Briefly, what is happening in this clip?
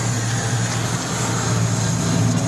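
Gas welding torch flame hissing steadily as it heats a car's exhaust pipe, over a constant low hum.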